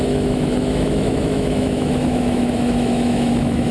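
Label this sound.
motorcycle engine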